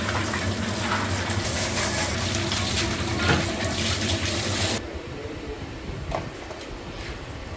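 Water running and splashing into a plastic bucket while aquarium filter parts are rinsed, cutting off abruptly about five seconds in; a few faint knocks follow.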